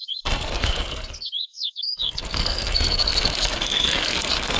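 Small birds chirping in quick repeated phrases with a few short whistled trills, heard alone near the start and again about one and a half seconds in. In between and through the second half, scratchy rustling and light clicking from miniature clay bricks and a toy wheelbarrow being handled on sand.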